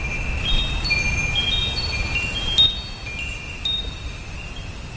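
Wind chimes ringing: a scatter of high, clear tones struck one after another, each left to ring on and overlapping the next, over a low rumble.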